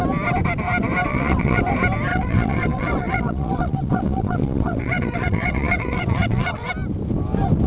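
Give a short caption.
A flock of Canada geese honking overhead, many calls overlapping almost without pause.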